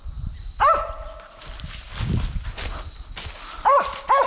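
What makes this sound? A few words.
dog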